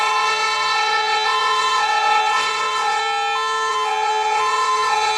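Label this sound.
siren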